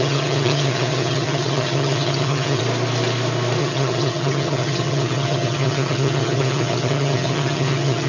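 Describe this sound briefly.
2016 Speed Queen belt-driven top-load washer in its high-speed spin drain: the motor and drive run with a steady hum while the tub spins up and water drains out.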